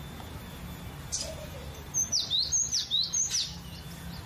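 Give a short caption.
Cinereous tit (glatik batu) singing.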